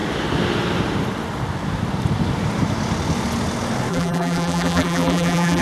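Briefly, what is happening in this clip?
Road traffic passing on a street, with wind buffeting the microphone.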